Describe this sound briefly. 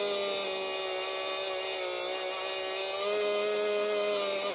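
Small electric motor and gearing of an HO scale model steam locomotive whining as it runs on a test loop at half power, its rods and axles freshly oiled after it struggled to move.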